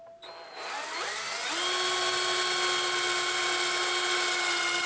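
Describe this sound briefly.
Cordless drill boring a hole into a wooden base for a dowel.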